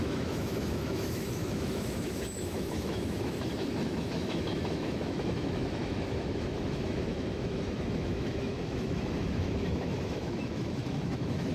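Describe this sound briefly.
Freight cars of a CSX mixed freight train rolling past: a steady noise of steel wheels on rail.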